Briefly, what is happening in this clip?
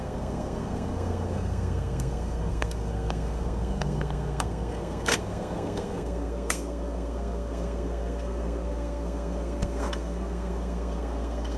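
HO-scale model train running along the layout track: a steady electric motor and wheel hum.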